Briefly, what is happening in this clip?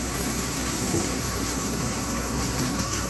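Kubota L3901 compact tractor's three-cylinder diesel running steadily under load, driving a Land Pride rotary cutter (brush hog) through thick brush.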